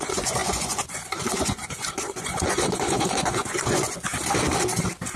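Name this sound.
spoon stirring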